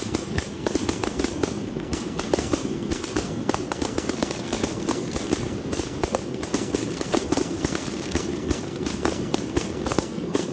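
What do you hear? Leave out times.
Consumer aerial fireworks.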